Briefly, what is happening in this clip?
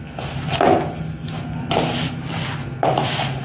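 A hand squeezing and kneading a moist kebab mixture of grated beetroot, boiled potato and gram flour in a plastic bowl: irregular soft squelches and thuds.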